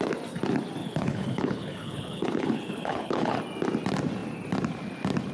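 Aerial fireworks bursting in quick, irregular succession: a string of sharp bangs, about two to three a second.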